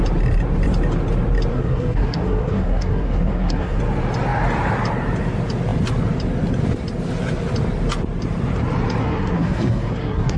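Car cabin noise while driving slowly: a steady low engine and road rumble, with a few sharp clicks.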